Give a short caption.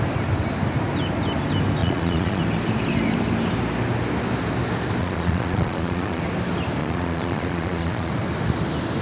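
Open-air ambience.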